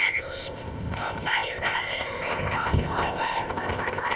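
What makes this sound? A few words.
whistle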